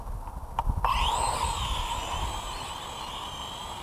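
Propel Orbit quadcopter's electric motors and propellers spinning up about a second in: a quick rising whine that settles into a steady high whine.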